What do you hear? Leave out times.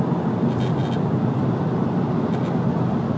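Steady rumble of a BMW E92 3 Series heard from inside the cabin.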